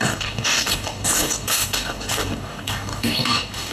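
Metal fork and spoon clinking and scraping against a glass bowl, with noodles being slurped in between. A sharp clink about three and a half seconds in is the loudest.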